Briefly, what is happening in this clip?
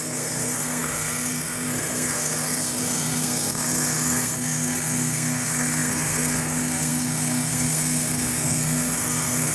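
Brazing torch flame hissing steadily while it heats a refrigeration filter drier's brazed copper joint to unsweat it for removal, with a steady low hum underneath.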